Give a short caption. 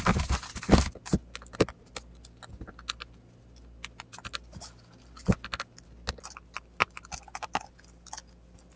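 Gloved hands pressing and smoothing prepreg carbon fibre cloth onto a moulded part: scattered crackles and crinkles of the tacky fabric.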